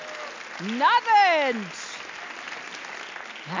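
Studio audience applauding while a woman lets out one long, drawn-out vocal call that rises and falls in pitch about a second in, and a short "ah" near the end.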